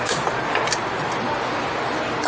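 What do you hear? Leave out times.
Sharp metallic clicks and clinks of pliers and rear drum-brake shoe hardware being handled.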